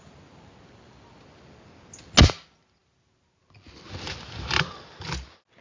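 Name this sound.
rifle shot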